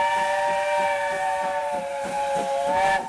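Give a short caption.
BR Standard Class 7 Pacific 70000 Britannia working a train: regular steam exhaust beats with hissing steam.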